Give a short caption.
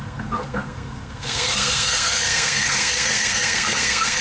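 Ryobi cordless drill/driver running in about six separate runs as it takes out the screws holding a chair seat. There are a few short spurts.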